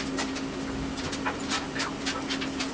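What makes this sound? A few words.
screwdriver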